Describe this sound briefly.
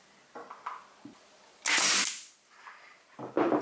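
Cordless drill-driver driving screws into birch plywood.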